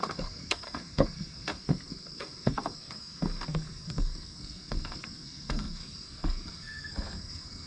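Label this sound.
footsteps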